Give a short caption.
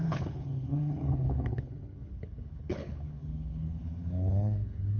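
A line of Ford cars, Focus STs among them, driving out of a roundabout one after another: engines running steadily, with four cars revving up in rising sweeps as they accelerate away.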